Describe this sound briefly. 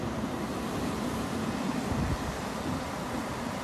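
JCB backhoe loader's diesel engine running steadily while it works soil.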